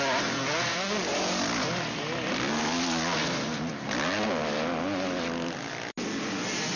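Off-road racing motorcycles revving hard, their engine pitch repeatedly climbing and dropping with the throttle as riders charge up a rise and over a jump. The sound cuts out for an instant about five and a half seconds in.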